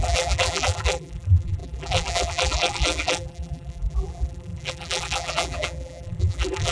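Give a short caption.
Small handheld grater rasping over lemon peel, zesting the lemon.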